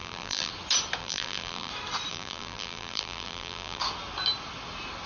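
Metal tools and parts clinking and knocking while the motorcycle's front fork and steering head are worked on by hand: a string of sharp clinks, the two loudest about half a second and half a second in, then fewer, fainter ones.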